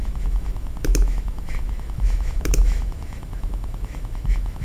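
Computer mouse clicks while navigating menus: two sharp clicks, each a quick press-and-release pair, about a second in and a second and a half later, with a few fainter ticks over a faint low hum.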